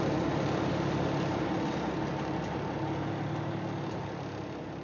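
Fire truck's diesel engine and road noise heard inside the cab while driving, a steady rumble that gradually fades out over the last couple of seconds.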